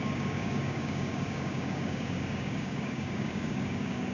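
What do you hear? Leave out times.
Light aircraft's engine running steadily as heard from inside the cockpit during the final approach and landing, a constant low hum with cabin noise.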